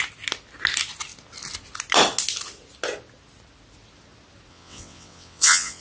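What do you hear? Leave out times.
Plastic slime containers being handled and opened: scattered clicks and taps.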